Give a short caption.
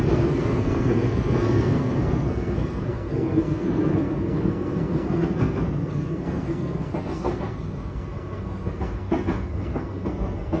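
Running noise heard inside an E235-1000 series electric train car: a steady rumble of wheels on rails, with scattered clacks over the rail joints.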